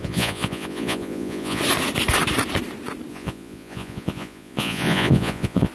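Close handling noise: irregular clicks, scrapes and rustles of clothing and gear. There is a short lull a little before four and a half seconds in, then a few louder knocks.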